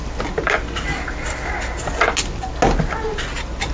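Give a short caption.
Small kitchen knife peeling and scraping a vegetable by hand over a plastic container: scattered soft scrapes and light clicks.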